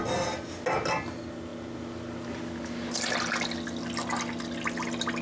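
Sugar tipped from a bowl into a small stainless steel saucepan with a brief hiss and a light knock, then water poured in from a glass measuring cup, splashing for about half a second around three seconds in. Together they start a sugar syrup.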